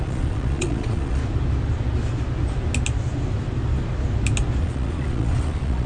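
Computer mouse button clicking: a single click about half a second in, then two quick double clicks, over a faint low hum.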